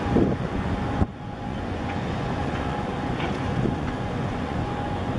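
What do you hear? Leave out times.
Low steady drone of ship engines as a large container ship passes, under wind buffeting the microphone.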